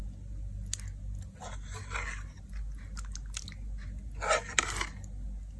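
Metal spoon stirring and scooping through a thick stew in a pan: scattered small clicks against the pan, with two longer scraping sounds about one and a half and four and a half seconds in, over a steady low hum.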